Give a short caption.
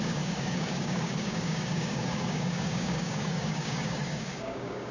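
Full-size steam locomotives running past on the main line: a steady low rumble with hiss.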